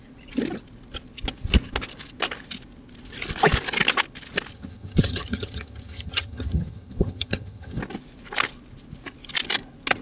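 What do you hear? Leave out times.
Scattered snips, rustles and sharp clicks of tools and material being handled while a coat is made, with a faint steady hum underneath.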